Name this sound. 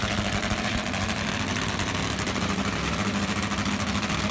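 motorcycle engine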